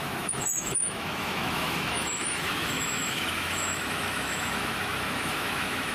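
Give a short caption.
Diesel buses running at a bus interchange, their engines humming steadily.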